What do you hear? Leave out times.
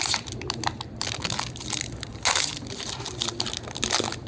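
Foil trading-card pack wrapper being torn open and crinkled by hand: a run of irregular crackles.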